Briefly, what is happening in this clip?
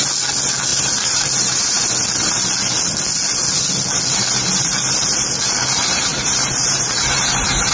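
Electric arc welding on steel angle iron.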